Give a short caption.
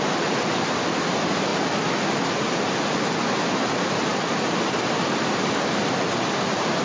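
Steady rush of a shallow river cascading over rock ledges, an even noise that holds level throughout.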